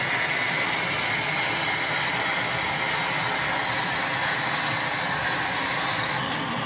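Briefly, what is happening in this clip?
Pressurized blowtorch burning with a steady rushing hiss as it singes the hair off a slaughtered goat's carcass.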